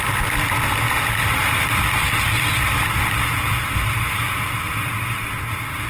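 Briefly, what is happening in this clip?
Dirt bike engine running on a trail ride, revving under way and loudest in the first part.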